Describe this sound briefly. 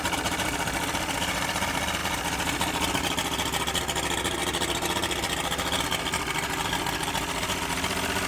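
Mercury two-stroke outboard running steadily at idle on freshly replaced reed valves, its former rough idle cured.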